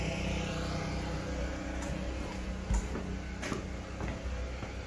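A steady low hum, with a few light clicks of equipment being handled and switched, about two, three and nearly four seconds in.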